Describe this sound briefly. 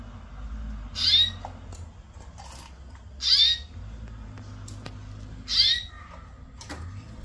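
Canary calling.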